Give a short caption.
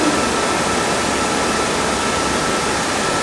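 Steady, even fan-type hiss with a thin constant high whine.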